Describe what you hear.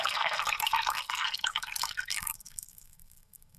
Water running, or being poured into a mug
aqua, bottle, filling, fluid, Liquid, pour, pouring, splash, stream, trickle, water